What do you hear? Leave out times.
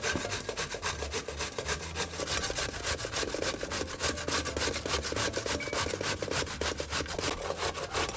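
Zucchini being grated on a stainless steel box grater.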